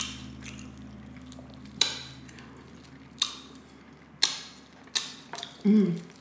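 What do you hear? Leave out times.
Crispy fried chicken wings being bitten, torn apart and chewed: irregular sharp crunches and crackles of the fried skin, one after another.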